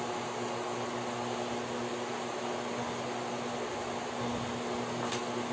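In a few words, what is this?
fan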